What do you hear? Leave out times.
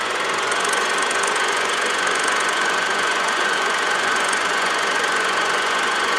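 A steady, rapid mechanical clatter, like a small machine running.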